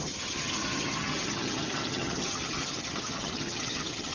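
Paneer cubes sizzling steadily as they fry in hot oil in a kadai.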